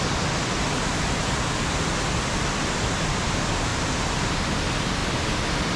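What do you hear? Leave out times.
Loud, steady rushing of a mountain waterfall, an even roar of falling water that does not change.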